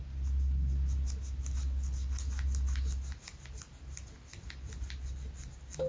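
Small clicks and scrapes of fingers handling the metal and plastic parts of a disassembled Daiso spinning reel's body and main shaft, over a low rumble. A short high squeak near the end.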